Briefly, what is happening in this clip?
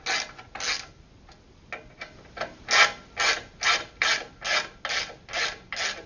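Steel hex key working the socket-head cap screws that hold an aluminium plate to linear bearing blocks.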